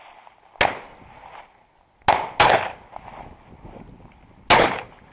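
Four shotgun shots: one about half a second in, a quick pair about a second and a half later, and one more near the end, each with a short echo.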